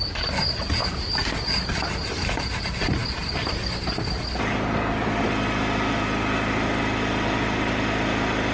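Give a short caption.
A cricket trilling steadily on one high pitch, with scattered faint taps and scrapes.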